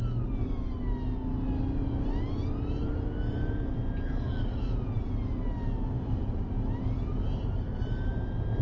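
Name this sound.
police siren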